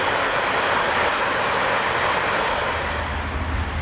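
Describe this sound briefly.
Loud, steady rushing and rumbling of a long freight train's enclosed car-transport wagons rolling past close by, wheels on rail.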